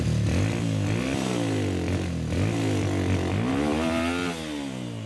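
Small motorcycle engine running on turpentine with a rich mixture, revved up and down by the throttle about three times, its pitch rising and falling, and settling lower near the end.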